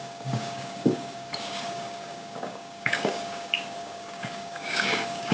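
A man sipping from a beer glass and swallowing, with a few faint clicks of glass and mouth sounds, over a faint steady hum.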